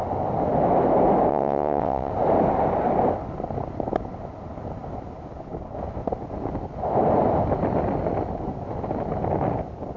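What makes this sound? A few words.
wind noise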